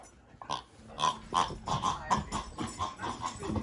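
Yellow rubber pig chew toy giving a quick run of short oinking squeaks as a boxer dog chews on it, several a second, starting about a second in.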